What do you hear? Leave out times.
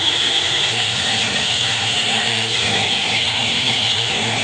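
Festool random orbital sander running steadily as its pad works over a painted wooden door, taking the paint down to bare wood.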